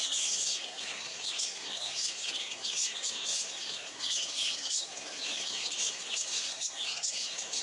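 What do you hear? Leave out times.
A flock of budgerigars chattering without a break: a dense, overlapping mass of high chirps, warbles and squeaks from many birds at once.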